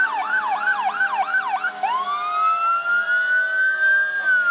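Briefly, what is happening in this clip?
Fire truck siren going past.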